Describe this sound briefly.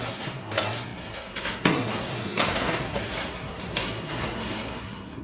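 Sectional garage door, disconnected from its opener, moving by hand along high-lift tracks: a steady rumble of rollers in the steel tracks, with a few knocks along the way.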